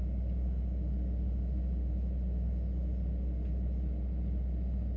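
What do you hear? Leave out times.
Fokker 100's rear-mounted Rolls-Royce Tay 650-15 turbofan running steadily at low taxi thrust, heard from inside the cabin beside the engine: a loud, even low rumble with a faint steady whine above it.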